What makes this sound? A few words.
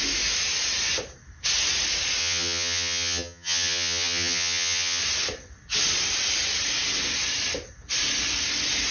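spray gun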